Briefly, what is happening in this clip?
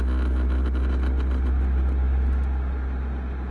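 Exhaust note of a stock Toyota Supra 2.5GT's twin-turbo straight-six, a steady low drone in gentle driving with upshifts at about 1500–1900 rpm.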